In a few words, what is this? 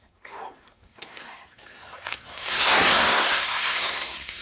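water splash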